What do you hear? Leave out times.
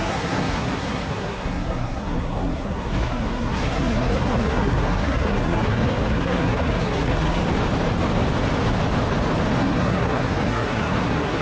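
Rough Mediterranean surf breaking along the shore and against a concrete sea wall: a continuous rush of breaking water that swells now and then as bigger waves come in. Wind buffets the microphone with a low rumble underneath.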